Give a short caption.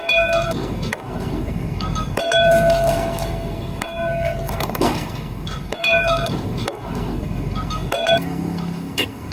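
Hand-forged steel cleaver chopping chicken on a wooden chopping board.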